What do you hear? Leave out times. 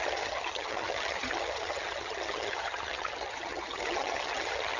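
Fast-flowing shallow creek running over rocks and riffles: a steady rushing of water in a strong current.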